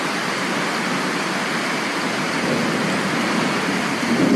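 Steady rain falling, an even hiss, with a faint low rumble swelling briefly near the end.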